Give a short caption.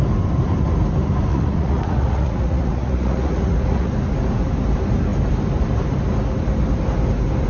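Steady low drone inside a semi-truck's cab at highway speed: engine and tyre noise on the road.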